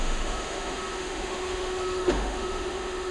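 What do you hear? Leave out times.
Roomba robot vacuum running steadily with a whirring motor hum and a few steady tones, with several short knocks scattered through.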